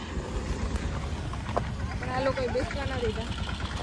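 A car's engine running close by as SUVs drive past, a steady low rumble, with people talking over it from about halfway through.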